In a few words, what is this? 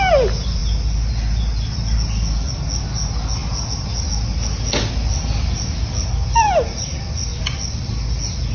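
rooster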